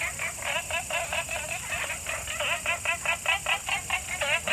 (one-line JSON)
{"title": "青蛙ㄚ 婆的家, Taomi Ln., Puli Township - Frogs chirping", "date": "2015-09-03 20:31:00", "description": "In the bush, Frogs chirping, Small ecological pool\nZoom H2n MS+XY", "latitude": "23.94", "longitude": "120.94", "altitude": "463", "timezone": "Asia/Taipei"}